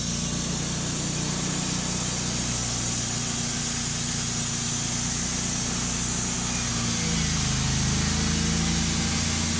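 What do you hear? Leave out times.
Wood-Mizer LT35 portable band sawmill running steadily while sawing 2x4s from a white pine cant.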